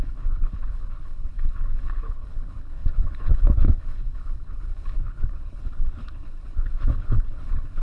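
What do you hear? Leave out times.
Mountain bike being ridden over a dirt cross-country trail.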